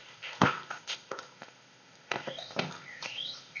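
A basketball thumping against hard surfaces several times, the loudest hit about half a second in. Birds chirp briefly in the background.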